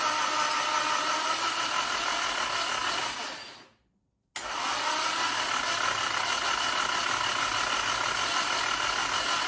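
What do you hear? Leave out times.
Nissan SR20 four-cylinder engine cranking on its starter motor with the rocker cover off, with a loud valvetrain rattle: the hydraulic lifters have bled down and oil pressure has not yet built, which the owner says is what the noise means.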